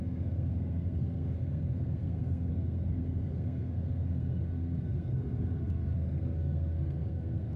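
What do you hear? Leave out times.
Airbus A320 cabin noise in flight, heard from a window seat beside the engine: a steady low jet engine and airflow drone, with a few faint steady hums on top.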